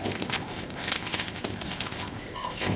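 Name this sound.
crinkling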